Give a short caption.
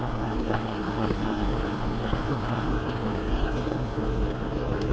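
Car driving on a wet road, heard from inside the cabin: steady engine and tyre noise.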